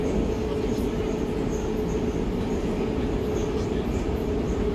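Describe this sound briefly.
Moscow Metro train running at speed through a tunnel, heard inside the carriage: a steady rumble of wheels on rails with a constant mid-pitched hum.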